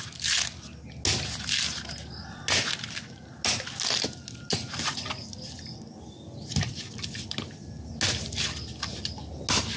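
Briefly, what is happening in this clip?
A bolo knife striking a coconut again and again.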